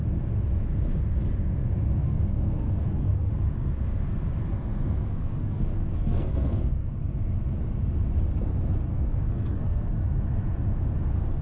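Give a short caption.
Steady low road and engine rumble of a moving vehicle, heard from inside it.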